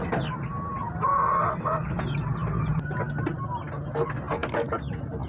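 Silkie chickens clucking, with one louder call about a second in, a few sharp clicks, and a steady low hum underneath.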